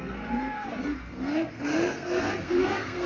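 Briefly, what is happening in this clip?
BMW engine revved hard over and over, pitch climbing and dropping many times, with the rear tyres spinning and skidding on the pavement through a smoky burnout.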